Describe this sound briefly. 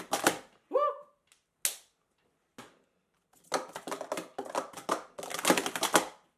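Plastic sport-stacking cups clattering in rapid runs of clicks as stacks are built up and brought down.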